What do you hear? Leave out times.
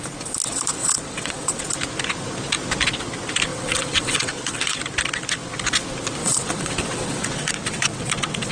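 Typing on a computer keyboard: an uneven run of quick key clicks with short pauses, over a low steady background hum.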